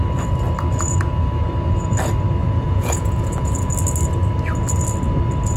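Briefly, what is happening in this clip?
Feathered cat wand toy dragged and flicked across a concrete floor: short scattered rattles, ticks and scrapes. A steady low hum runs underneath.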